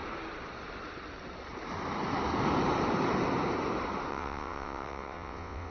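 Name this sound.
sea waves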